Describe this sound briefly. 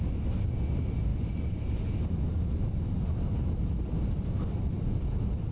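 Shinkansen bullet train running at speed, heard from inside the passenger cabin as a steady low rumble.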